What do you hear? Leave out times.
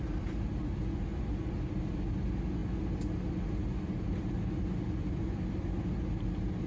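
Steady cabin drone of an Airbus A320-216 on approach: its two CFM56-5B6 turbofans and the rushing airflow, heard from a window seat beside the wing, with a low hum and a few faint ticks.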